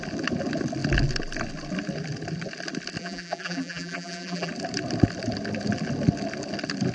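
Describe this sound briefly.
Underwater coral reef soundscape: a dense, continuous crackle of small clicks over a steady watery hiss.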